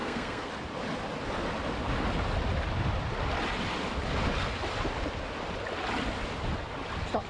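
Sea waves breaking and washing among concrete tetrapod blocks, with wind buffeting the microphone as a low rumble under the rushing surf. The waves are rough, running high ahead of an approaching typhoon.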